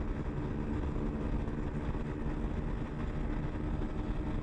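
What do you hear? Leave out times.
Honda RS150R's single-cylinder engine held at high revs at speed, its pitch climbing slowly and steadily as the bike builds toward top speed, over a steady rush of wind noise.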